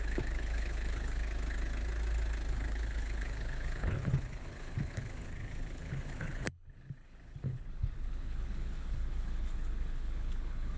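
Toyota Land Cruiser's diesel engine running at low revs, a steady rumble with a few knocks and thumps from the vehicle. The sound drops away abruptly for about a second, about six and a half seconds in, then the engine rumble comes back.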